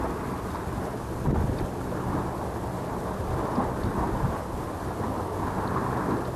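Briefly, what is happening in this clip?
Low rumble of wind and clothing rubbing on a body-worn camera's microphone.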